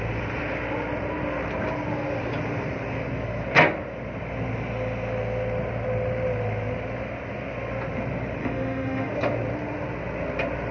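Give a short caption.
Caterpillar 312B excavator's diesel engine running under working load, its pitch rising and falling as the hydraulics dig and swing the bucket.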